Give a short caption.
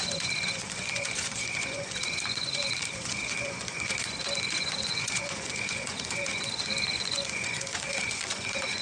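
Campfire crackling and snapping with irregular pops, layered over a night-forest chorus of insect-like chirping.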